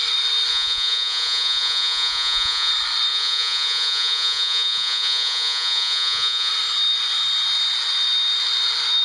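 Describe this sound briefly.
Electric horse body clippers running steadily, with a high whine, as the blades cut through the horse's coat.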